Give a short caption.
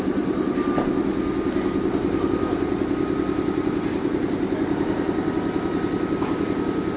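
Onboard sound of a JNR-design 413 series electric train.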